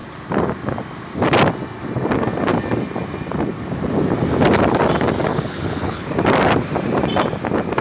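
Wind buffeting the microphone in irregular gusts over the engine and road noise of a two-wheeler riding in city traffic.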